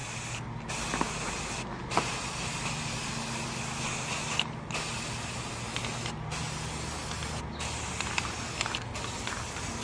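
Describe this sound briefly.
Aerosol can of flat black spray paint spraying, a steady hiss.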